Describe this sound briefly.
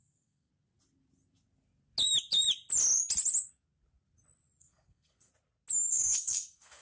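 Orange-headed thrush singing.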